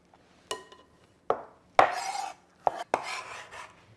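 Chef's knife scraping minced carrot across a wooden cutting board, two scrapes of about half a second each, among several sharp taps of the blade and board; one tap about a second in rings briefly.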